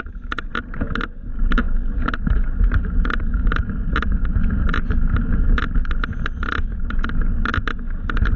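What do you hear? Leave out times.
Bicycle rolling over a rough dirt trail: a dense, irregular clatter of knocks and rattles from the bike going over the ground, over low wind rumble on the microphone.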